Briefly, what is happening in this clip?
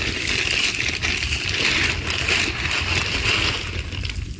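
A plastic sack rustling and crinkling as fertilizer granules are tossed out by hand onto the ground, in irregular rustles and patters.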